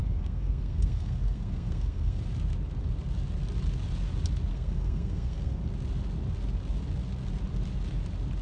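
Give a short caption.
Steady road noise inside a car driving through heavy rain: a low rumble of engine and tyres on a wet road, with rain on the car and a few faint ticks.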